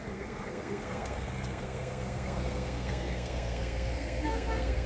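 A motor vehicle's engine running close by, a low steady hum that grows louder after about a second, with people talking around it.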